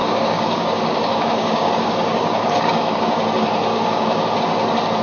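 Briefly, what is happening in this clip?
A steady, loud mechanical rumbling noise with no pauses.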